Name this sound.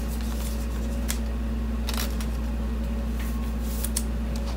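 trading cards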